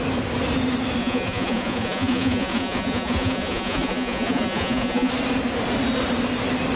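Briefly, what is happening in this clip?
CSX freight train passing close by.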